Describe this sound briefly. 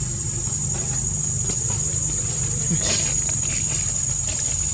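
Insects droning steadily at one high pitch.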